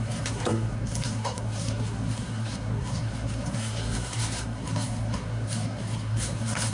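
A steady low hum in the background, with one sharp click about half a second in and a few fainter clicks later as craft-foam petals are handled and a plastic glue bottle is set down on a cutting mat.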